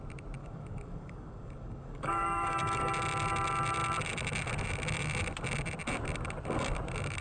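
Car cabin engine and road noise. A car horn sounds once, held steady for about two seconds from about two and a half seconds in, and a single loud thump comes near the end.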